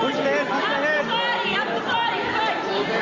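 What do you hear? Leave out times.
Chatter of several overlapping voices, spectators and coaches talking and calling out at once around a wrestling mat, with no single voice standing clear and no break.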